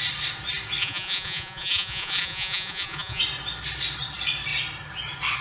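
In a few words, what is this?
hamster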